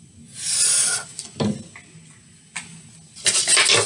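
A black marker drawing one long scratchy stroke across paper, then a light knock on the table. Near the end comes a quick run of crackles as the paper sheet is picked up and handled.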